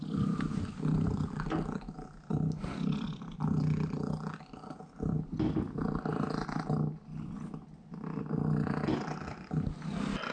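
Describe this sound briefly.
A domestic cat meowing over and over in long, drawn-out calls, begging for more raw whitefish.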